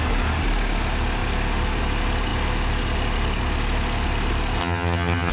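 Diesel engines of a Swaraj 855 FE and a Farmtrac 60 EPI tractor running steadily at about 1500 RPM as both tractors drive side by side in third gear.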